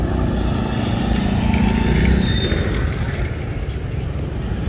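An engine humming, swelling to its loudest about one and a half seconds in and then easing off, over a steady low rumble.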